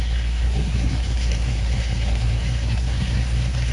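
Cessna 172's piston engine and propeller running steadily, a loud, even low drone heard inside the cockpit.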